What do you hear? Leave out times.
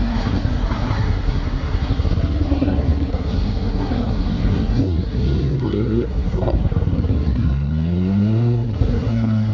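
Motorcycle engine heard from the bike while riding through city traffic, likely a Kawasaki ER-5 parallel twin, revving up and down between gears several times.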